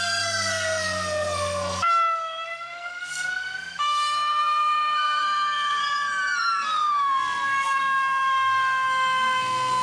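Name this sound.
siren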